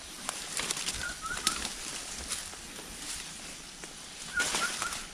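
A bird calling a quick phrase of three short notes, twice, about three seconds apart, over the light crunch and rustle of footsteps through undergrowth.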